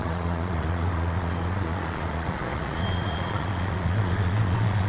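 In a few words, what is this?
engine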